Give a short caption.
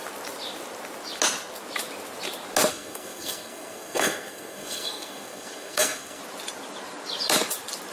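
Bellota hatchet chopping into a round branch laid across a stump.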